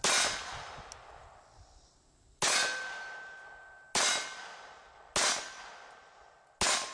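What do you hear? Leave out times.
Nine single shots from a .22 LR pistol, fired at a slow, uneven pace.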